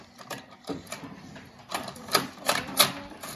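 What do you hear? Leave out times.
Irregular clicks, knocks and clatter of plastic Paw Patrol toy vehicles being handled and pushed across a wooden table.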